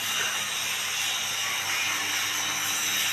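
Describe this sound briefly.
Screw conveyor of a horizontal feed mixer running loaded, lifting animal feed up its tube: a steady mechanical rattling hiss over a low hum, with a few brief louder surges.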